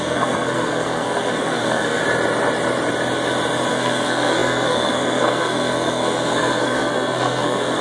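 ATV engine running at a steady speed while riding, heard from on board, with an even rush of noise over it.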